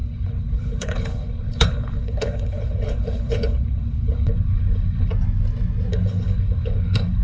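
Scattered light clicks and taps of hand work at an air conditioner's contactor, as wire spade connectors and tools are handled, with one sharper click a little under two seconds in. A steady low hum runs underneath.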